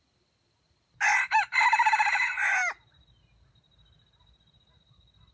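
Red junglefowl rooster crowing once, about a second in: a short opening note, a brief break, then a longer note that drops in pitch at the end.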